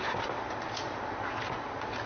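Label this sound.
stirring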